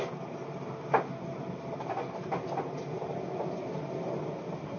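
Sped-up audio of a curry comb being scrubbed in circles over a horse's coat: a fast, even scraping rustle with faint repeated ticks and one sharp knock about a second in.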